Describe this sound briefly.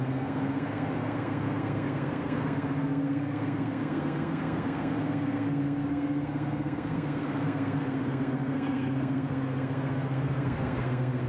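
Diesel locomotive engine running steadily with a deep, even drone.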